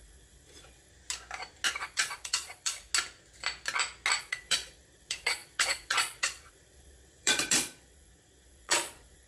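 Glass prep bowl knocked against the rim of a ceramic mixing bowl, a quick run of sharp clinks about three or four a second, to shake chopped green onion out of it. A couple of louder knocks of dishes being set down follow near the end.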